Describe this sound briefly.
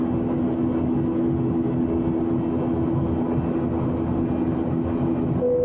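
Steady airliner cabin noise in flight, heard from inside the cabin: an even rush of air with a steady low two-tone drone from the engines.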